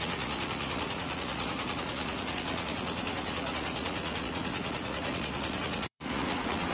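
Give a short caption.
Riverboat's engine running steadily under way.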